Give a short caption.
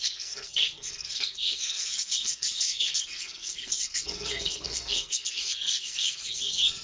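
Budgerigars chirping and squawking in a dense, unbroken stream of short high chirps.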